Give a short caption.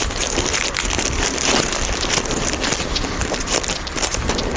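Snow crunching and crackling, a steady dense run of small crisp clicks.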